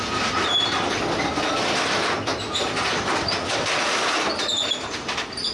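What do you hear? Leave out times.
Freight train wagons rolling past on steel rails. The wheels squeal in thin, high, wavering tones, with scattered sharp clacks from the wheels over the track.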